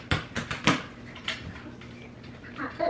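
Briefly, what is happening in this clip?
Irregular clattering, knocks and clicks of basketball hoop kit parts being handled and fitted together, in several bursts, over a low steady hum.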